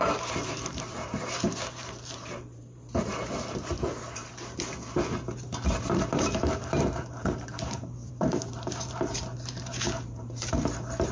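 Paper towel rubbing butter around the cups of a metal muffin tin: irregular rustling and scraping with light clicks and knocks of the tin.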